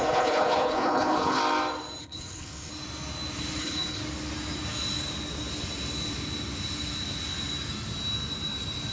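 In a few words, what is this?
freight train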